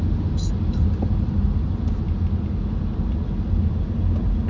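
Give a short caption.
Steady low road rumble inside a car's cabin, its tyres running on wet freeway pavement in slow traffic.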